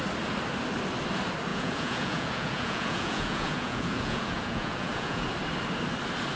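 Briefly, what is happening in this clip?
Freight train of loaded flat wagons rolling steadily past on the rails: a continuous low rumble of wheels on track, with a few brief knocks.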